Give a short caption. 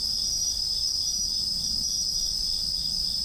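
A night chorus of crickets, bell crickets among them, calling steadily. Several high-pitched songs overlap.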